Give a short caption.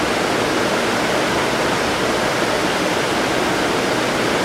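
Steady, even rushing noise with no pitch or rhythm, unchanging throughout.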